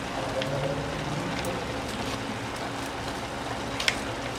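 Pork humba simmering in soy sauce and vinegar in a pot, a steady light sizzle and crackle, with one sharp click about four seconds in.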